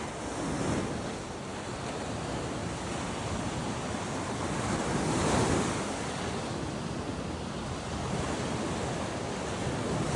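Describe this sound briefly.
Sea waves breaking on the shore.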